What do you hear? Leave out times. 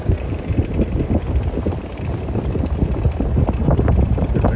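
Gusty wind buffeting the microphone: an uneven, low rumbling noise that swells and fades throughout.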